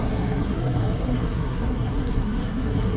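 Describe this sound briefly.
Fully loaded farm truck's diesel engine running steadily, heard from inside the cab while descending a steep hill.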